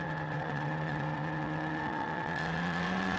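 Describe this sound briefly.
Suzuki Hayabusa 1300 inline-four motorcycle engine in a race car, heard loud from the cockpit as it runs hard around the track. Its pitch slides up and down, with several quick sharp dips and recoveries where the gears change.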